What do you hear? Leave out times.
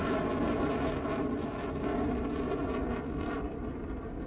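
Panavia Tornado's twin RB199 turbofans running loud in afterburner as the jet passes and climbs away.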